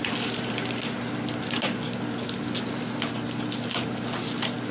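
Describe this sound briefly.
Small plastic radio casing and parts being handled by hand on bubble wrap: scattered light clicks and crinkles over a faint steady hum.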